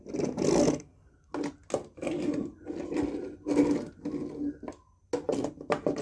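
Plastic wheels of DX Goseiger toy mecha rolling back and forth on a wooden tabletop in a series of short strokes, with a mechanical whirr.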